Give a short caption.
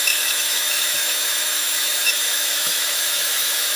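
Silca 007-A portable key duplicating machine running steadily, its motor humming as the cutter mills a key blank traced from the original key.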